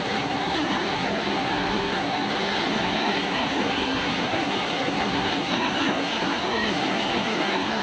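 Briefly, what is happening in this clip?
Shallow, fast mountain stream rushing over rocks and rapids.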